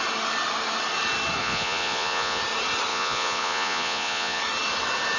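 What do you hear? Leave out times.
Homelite corded electric leaf blower running at full speed: a steady high motor whine over a rush of air. Late on, it winds down, its pitch falling and the sound nearly dying away.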